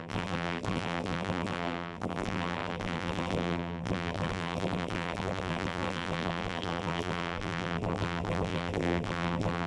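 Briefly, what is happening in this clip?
Diwali firecrackers going off: a fast, irregular run of sharp bangs and pops over a steady crackling hiss, easing briefly a few times and starting up again.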